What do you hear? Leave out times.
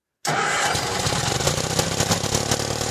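A 1950s Koehring crane's engine starting from cold after standing two years.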